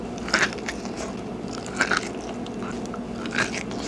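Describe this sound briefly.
Close-miked biting and chewing of mini sticky corn on the cob: short crunchy bites into the kernels at irregular intervals.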